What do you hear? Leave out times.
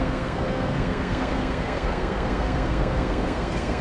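City street ambience: steady traffic noise with low rumble, and voices of people in the street in the background.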